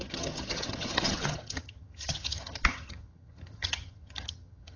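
Plastic snack wrappers crinkling as a hand rummages through a pile of packets, dense for about two seconds, then a string of separate crackles as one wrapped bar is picked up and handled.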